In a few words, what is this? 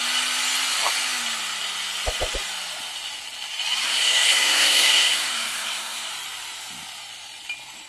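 electric drill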